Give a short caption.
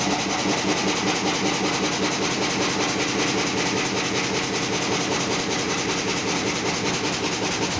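Heavy sawmill machinery running as a log is fed through a large log saw: a steady, loud din with a fast, even rhythmic clatter.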